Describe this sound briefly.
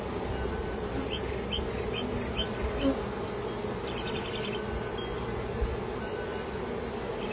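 Honeybee swarm buzzing in a steady hum as the bees crowd and walk into a hive entrance.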